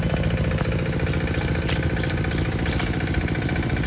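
A water pump's small engine running steadily at an even idle-like speed.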